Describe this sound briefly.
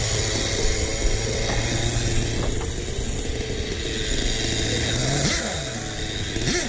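Small glow-fuel (nitro) engine of a Kyosho Phantom 20EXP 4WD RC car, just started and idling steadily.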